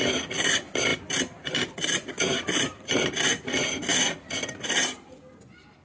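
Chisel cutting a spinning wooden masher handle on a bow lathe: rhythmic scraping strokes, about three a second, as the bow drives the wood back and forth. The scraping stops about four and a half seconds in.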